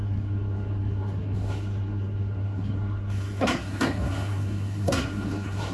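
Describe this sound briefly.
Metal ladle knocking and scraping against stainless steel pans as sauce is ladled from a tilting cooking pan into a hotel pan.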